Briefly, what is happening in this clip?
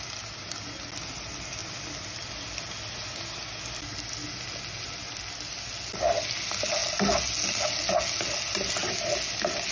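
Onions, chickpeas and garlic sizzling in oil in a pot while a wooden spoon stirs them, knocking against the pot now and then.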